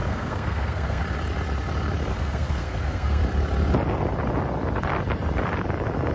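Wind buffeting the microphone on a moving motorcycle, with the bike's running engine and road noise underneath; it grows a little busier about halfway through.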